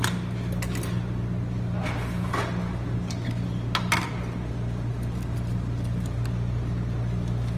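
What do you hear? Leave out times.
Metal spatulas clinking and scraping on an ice-cream-roll cold plate several times, over a steady low machine hum.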